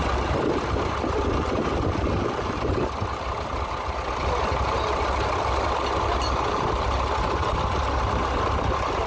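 Fordson Dexta tractor engine running steadily as it pulls a plough through the field.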